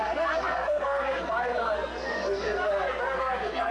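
Several people's voices talking over one another, unintelligible chatter.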